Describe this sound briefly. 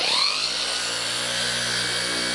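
Rubbing and handling of a foam polishing pad.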